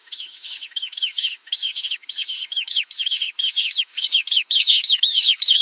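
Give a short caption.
Great crested grebe juvenile begging calls.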